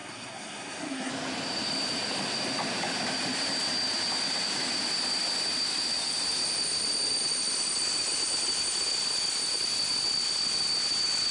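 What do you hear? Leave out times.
A freight train of bogie hopper wagons rolls past behind a Class 60 diesel locomotive.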